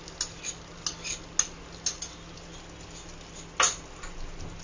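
A metal spoon clinks and scrapes against a ceramic bowl as tomato puree is emptied into a kadhai, then a wooden spatula starts stirring the thick masala. There are several sharp clinks, and the loudest sound is a dull bump near the end.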